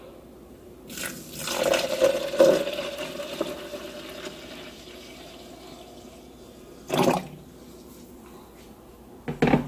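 Water poured into a NutriBullet cup onto dry rolled oats, a rush that is loudest in the first seconds and then tapers off. Two short handling bumps follow, about seven seconds in and just before the end.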